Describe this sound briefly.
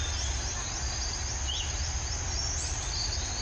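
Forest ambience.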